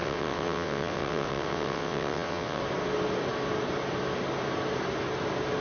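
Petrol car engine running steadily at raised revs, held at about 2000 rpm for the fast-idle stage of an exhaust emissions test.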